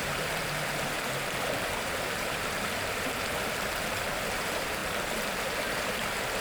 Vyšná Revúca, Liptovské Revúce, Slovakia - Revúca River
Recording of the river Revúca in winter time. Recorded in Liptovské Revúce.